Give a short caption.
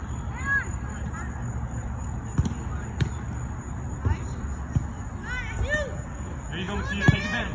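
Children's voices calling out in short shouts at a distance, with a few sharp thuds.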